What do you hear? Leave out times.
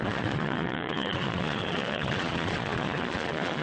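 Mascletà firecrackers and aerial salutes going off in a rapid barrage, the bangs running together into one loud, steady roar.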